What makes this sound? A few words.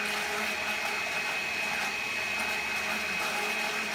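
electric mixer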